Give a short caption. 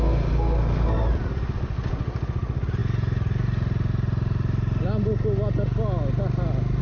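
Motorcycle engine running steadily as the bike is ridden along a road, with a steady low rumble.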